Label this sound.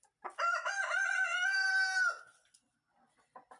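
rooster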